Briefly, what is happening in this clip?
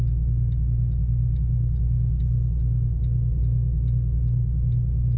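Semi truck's diesel engine running steadily at low speed, heard from inside the cab as a low rumble.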